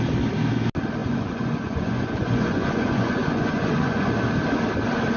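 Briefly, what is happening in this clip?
Six Yamaha 250 hp outboard motors running together at high speed: a steady engine drone over the rush of the boat's wake, with a few brief dropouts.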